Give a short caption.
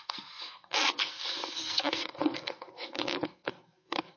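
Handling noise on the phone's microphone.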